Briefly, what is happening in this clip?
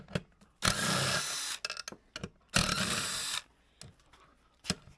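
Cordless drill with a half-inch socket spinning bolts out of a vintage Polaris snowmobile chain case cover.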